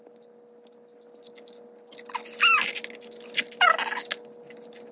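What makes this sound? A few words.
plastic sleeves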